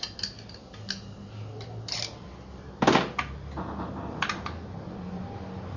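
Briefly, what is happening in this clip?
Small metal hand tools (a screwdriver and hex key) clinking and clicking against the bolts and muffler of a Stihl MS 660 chainsaw during disassembly.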